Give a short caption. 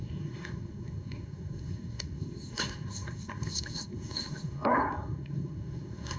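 A metal spoon stirring shampoo and salt in a plastic cup, with small scattered clicks and taps of the spoon against the cup.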